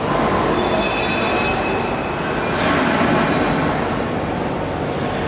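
Loud steady industrial machinery noise, a dense rushing hum, with several thin high squealing tones from about one to three seconds in.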